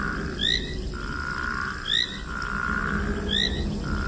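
Animal-call ambience: a short rising chirp repeats about every one and a half seconds over a steady high drone that stops and starts.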